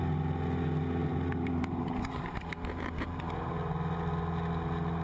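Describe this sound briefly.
Cessna's single piston engine and propeller running in a steady loud drone in cruise flight.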